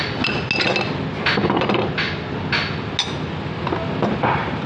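Metal parts of an alternator clinking and knocking against each other as it is taken apart by hand, with the housing separated and the claw-pole rotor pulled out. It is an irregular run of sharp clinks, some with a brief metallic ring.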